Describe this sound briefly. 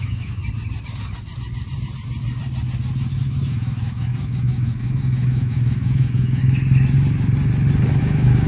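Steady high-pitched insect drone of crickets.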